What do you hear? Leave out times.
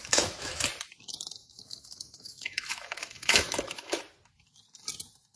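Irregular rustling, crinkling and tearing of packaging being handled, a run of short scratchy crackles.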